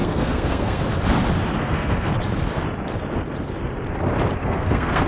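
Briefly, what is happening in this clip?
Wind buffeting the microphone on a moving motorcycle: a loud, steady rush of noise with road and engine rumble underneath.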